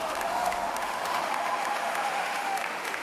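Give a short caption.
Large crowd applauding: dense, steady clapping that slowly fades away.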